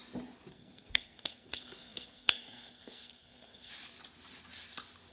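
Close-up mouth sounds of eating fried seafood: chewing with wet smacks and scattered sharp clicks, the loudest about two and a half seconds in.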